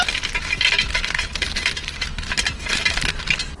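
Paper envelopes being shuffled by hand in a metal tin: a quick, uneven run of dry paper rustles and flicks, with the envelopes knocking against the tin.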